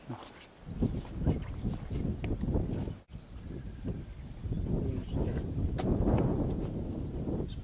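Low rumbling wind noise on the microphone with scuffs and shuffles of feet on paving stones. The sound cuts out for an instant about three seconds in.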